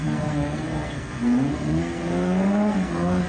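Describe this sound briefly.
Maruti Suzuki Gypsy 4x4's engine revving up and down under load while driving through a rocky river.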